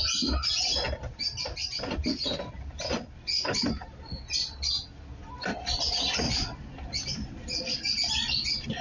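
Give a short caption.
Scattered light clicks and knocks from hands working at a car's steering wheel during a horn repair, with birds chirping in short bursts.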